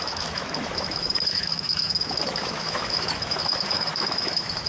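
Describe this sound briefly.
Insects chirring in a steady high-pitched drone, over faint splashing and rustling while a hooked fish is played on a bent rod.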